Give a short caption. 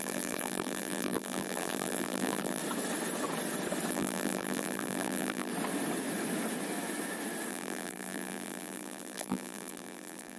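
Motorcycle running while slowing down, with wind and road noise rushing over the camera microphone.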